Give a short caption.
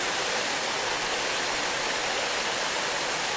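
Little creek waterfall: water spilling steadily over a low drop into a pool, a constant rushing splash.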